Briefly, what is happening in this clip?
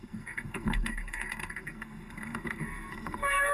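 Indistinct voices and scattered clicks.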